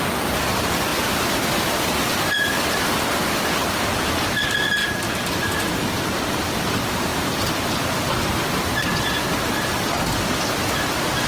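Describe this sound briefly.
Steady rushing of a fast, muddy river pouring over boulders, with a dozen or so short, sharp, high-pitched clinks or squeaks over it.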